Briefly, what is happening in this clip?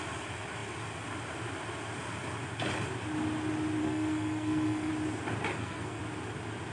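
Crawler excavator, a PC120-5, with its diesel engine running under load and a whine that comes and goes as it digs and swings soil into a dump truck.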